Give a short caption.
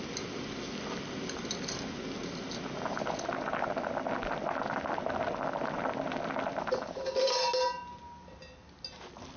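Water boiling in a metal saucepan on a portable gas stove.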